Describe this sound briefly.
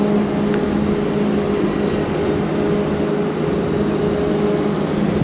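A steady machine drone: a constant hum under a rushing hiss.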